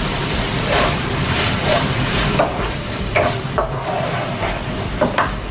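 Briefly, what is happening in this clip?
Chicken pieces, sliced onion and green chillies sizzling in oil in a frying pan.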